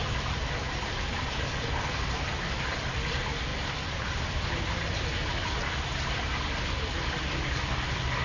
碧雲寺竹林生態池, Hsiao Liouciou Island - Water sound
Water sound
Zoom H2n MS +XY
1 November 2014, ~15:00